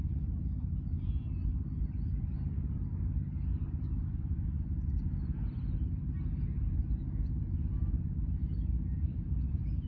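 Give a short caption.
Small engine of a ride-on mower running steadily, a low even drone, with a few faint high chirps over it.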